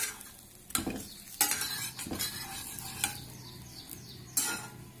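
Metal spatula scraping and knocking against a nonstick frying pan as buttered bread slices are flipped, several sharp strokes about a second apart. Under them a faint steady sizzle of the bread frying in butter.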